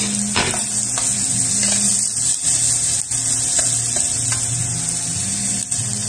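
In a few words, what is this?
frying onions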